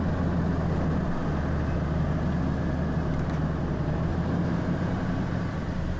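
Pickup truck engine running steadily as the truck pulls away slowly, heard from inside the cab.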